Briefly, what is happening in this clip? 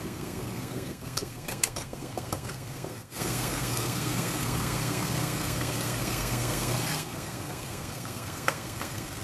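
Ground beef stew simmering and sizzling in a pot on a gas stove, a steady hiss with a few light clicks and taps as seasonings and raisins are added.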